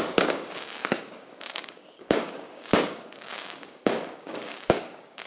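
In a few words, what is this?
fireworks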